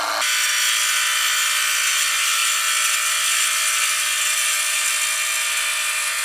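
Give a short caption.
Optimum D180x300 mini metal lathe running with a steady motor whine while its tool turns a wooden blank held between a drive center and a live center, with a high hiss from the cut.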